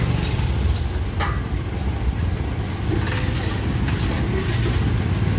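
Small step-through motorbike engine running at low revs close by as it creeps forward, with a brief click about a second in.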